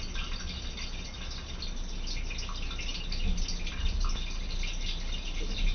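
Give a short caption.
Water trickling and dripping inside the tub of a Thermador Emerald DWHD440MFM dishwasher.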